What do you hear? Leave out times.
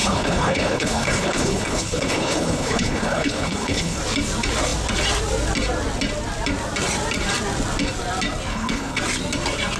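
Monjayaki batter of cabbage and broth sizzling on a hot iron teppan griddle while metal spatulas chop and stir it, their edges tapping and scraping on the griddle in rapid, repeated clicks.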